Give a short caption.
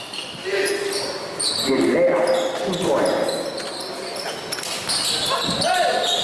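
Sounds of an amateur basketball game in a large gym: a basketball bouncing on the court, with players and spectators shouting and talking throughout, echoing in the hall.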